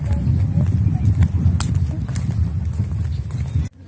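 Wind buffeting a phone microphone outdoors, a low steady rumble with scattered light clicks, cutting off suddenly near the end.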